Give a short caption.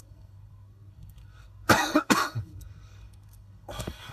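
Small tool clicks and taps over a steady low electrical hum.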